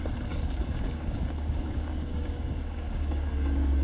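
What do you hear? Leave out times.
Caterpillar 140M motor grader's diesel engine running as the machine works, a steady drone with a deep rumble that grows louder and eases off several times.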